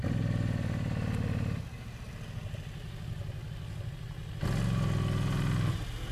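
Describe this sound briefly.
Police motorcycle engine running at low speed.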